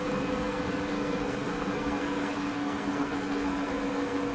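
Steady electrical hum with two constant tones over a fan-like hiss, from a Victron Multiplus-II inverter/charger running.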